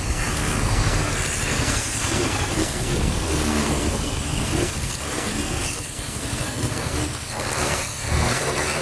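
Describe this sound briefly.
Pressure washer running: a steady motor hum under the hiss of the high-pressure water jet spraying the vehicle's side panel and wheel.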